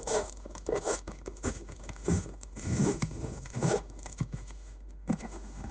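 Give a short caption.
Clear packing tape being peeled and ripped off a small cardboard box, with the cardboard flaps scraping and rustling as they are pulled open.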